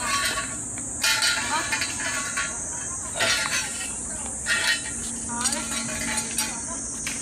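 Metal clinks and knocks as galvanized steel band clamps are handled and slid along a steel chain-link fence rail pipe, with a few sharper clanks that ring briefly, over a steady high hiss.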